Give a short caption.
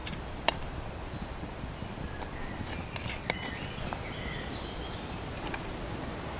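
Bacon sizzling in a mess-tin frying pan over a wood campfire.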